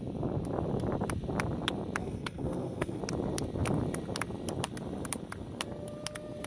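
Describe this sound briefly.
Wind buffeting the microphone in gusts, a loud low rumble rising and falling in waves.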